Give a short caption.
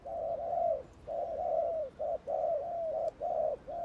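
Male spotted dove giving the rapid bowing coo ('gù'), an excited display call.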